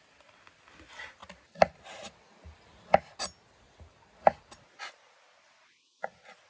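Kitchen knife cutting lamb tail fat into cubes on a wooden cutting board: soft slicing through the fat, with several sharp knocks as the blade strikes the board, roughly a second apart.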